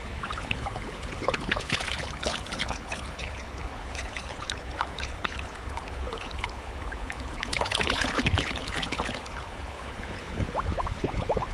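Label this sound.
bottle in water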